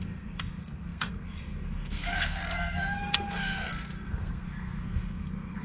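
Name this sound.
rooster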